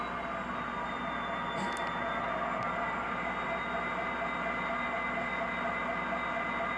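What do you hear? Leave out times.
HO-scale Athearn Genesis SD60E model's Tsunami 2 sound decoder playing diesel locomotive engine sound through its small speaker as the model rolls slowly, steady with a high whine that slowly falls in pitch.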